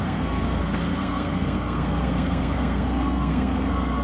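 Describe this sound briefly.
JCB tracked excavator's diesel engine running steadily under load as it digs, a loud unbroken drone with a strong low hum.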